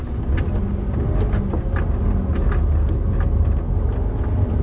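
HGV diesel engine running at low speed, heard from inside the cab as the truck turns slowly, with a steady low rumble and scattered light clicks and rattles.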